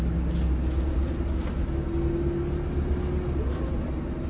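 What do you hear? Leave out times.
Interior running noise of a 2008 MAN 16.240 Designline diesel bus on the move: a low engine rumble that swells and eases as the bus accelerates and slows, with a whine from the drivetrain that rises and falls in pitch with road speed.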